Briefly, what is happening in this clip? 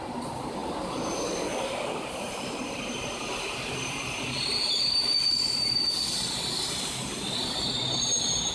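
Taiwan Railway electric multiple-unit commuter train running slowly along a station platform, its wheels rumbling on the rails.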